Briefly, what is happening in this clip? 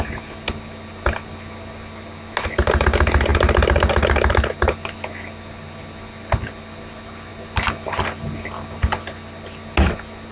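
Typing on a computer keyboard.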